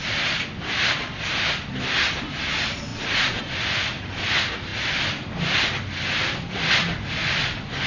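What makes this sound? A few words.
hand tool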